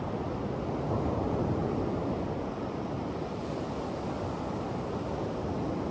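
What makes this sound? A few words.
surf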